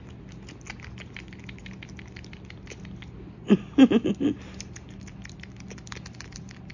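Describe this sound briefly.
Soft clicks, taps and rustles from close handling as a baby monkey clambers over a shirt near the phone, over a faint steady hum.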